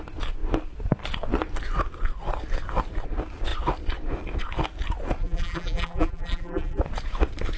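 Shaved ice being bitten and chewed: a rapid, unbroken run of crisp crunches.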